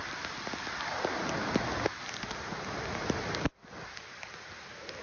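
Steady rain falling, with individual drops ticking sharply close to the microphone. The sound drops off abruptly a little past halfway, then carries on quieter.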